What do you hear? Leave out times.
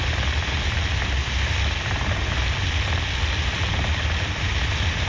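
Steady rush of wind over a roof-mounted action camera on a NASCAR-style stock car at racing speed, with the car's V8 engine running as a low drone underneath. The engine note stays even, with no clear lift off the throttle.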